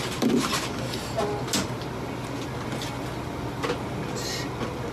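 Handling noises during a cat's exam: a loud knock about half a second in, a sharp click a little over a second later, and a short rustle near the end.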